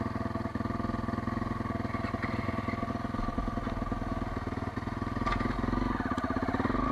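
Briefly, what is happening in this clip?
Quad bike engine heard up close, running steadily at low revs.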